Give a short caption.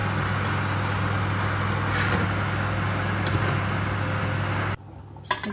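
Steady hum and whir of an oven's convection fan as a metal muffin tray is pulled out on its rack.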